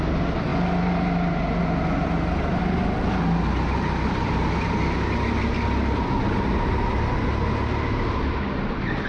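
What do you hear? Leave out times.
Rental go-kart driven hard on an indoor track, heard from on board.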